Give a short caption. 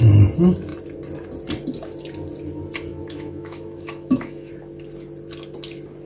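Diced chicken and green curry paste stirred in a non-stick pot with a silicone spoon: scattered wet clicks and pops over a steady hum.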